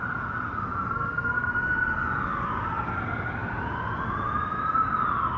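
Siren-like wailing tones, two of them overlapping, slowly gliding up and down in pitch and crossing each other.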